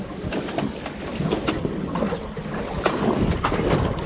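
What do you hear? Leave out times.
Wind on the microphone and water sloshing around a small fishing boat, a steady low rumble with a few light knocks scattered through it.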